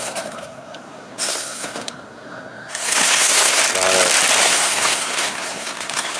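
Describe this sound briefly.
Crumpled kraft packing paper rustling and crinkling as it is handled and pulled out of a cardboard shipping box, with scattered knocks and clicks.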